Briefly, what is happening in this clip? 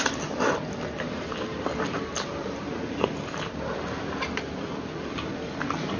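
A person slurping and chewing a mouthful of Indomie fried instant noodles, with short, sharp wet mouth smacks at irregular moments.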